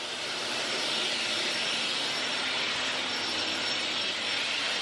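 Vacuum cleaner running with its long extension wand, a steady rush of air with a faint high whine; it grows louder over the first second.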